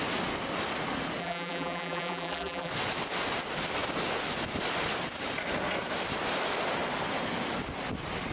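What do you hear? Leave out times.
Hurricane wind and rain in a steady rush.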